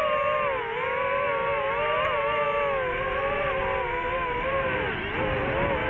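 Small quadcopter drone's propellers humming, the pitch wavering up and down as the motors adjust their speed.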